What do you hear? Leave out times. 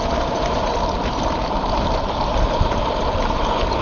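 Electric scooter ridden at speed: a steady motor whine over tyre and road noise, with wind buffeting the microphone and frequent small rattles and knocks over the bumps.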